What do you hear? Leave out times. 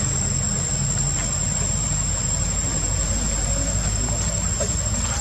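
Insects calling in a continuous, steady high-pitched drone, with a low steady rumble underneath.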